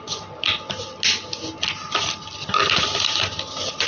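A sheet of paper rustling and crackling as it is folded and creased by hand, in sharp crisp crackles. The loudest comes about a second in, and a denser run of crinkling follows near the three-second mark.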